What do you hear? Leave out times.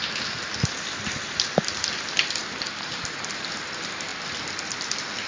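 Steady rain falling on a cobblestone street, a constant hiss with scattered sharp ticks of individual drops.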